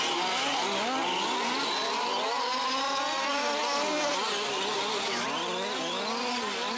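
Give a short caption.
Several 1:5-scale petrol RC cars racing at once, their small two-stroke engines overlapping and revving up and down continuously as they accelerate and brake.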